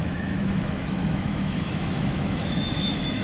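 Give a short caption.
Freight train of double-stack well cars and autoracks rolling past with a steady rumble. Its wheels squeal in thin, high-pitched tones that come and go at several pitches.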